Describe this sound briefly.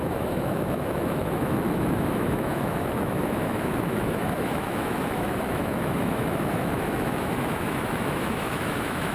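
Wind rushing over the camera's microphone in paraglider flight.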